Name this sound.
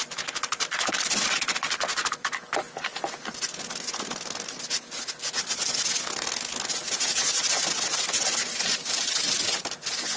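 scrubbing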